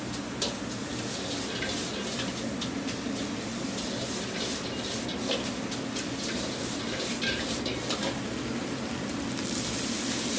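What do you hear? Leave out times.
Char kway teow, flat rice noodles, sizzling in a wok over the steady low rumble of a restaurant wok burner, with the ladle clinking and scraping against the wok as the noodles are tossed.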